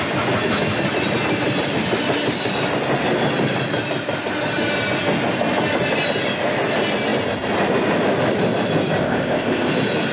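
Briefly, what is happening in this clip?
Norfolk Southern freight train's cars rolling steadily past, the wheels clattering over the rails with some high-pitched wheel squeal.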